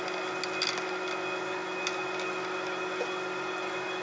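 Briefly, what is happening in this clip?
A steady machine hum made of several fixed tones.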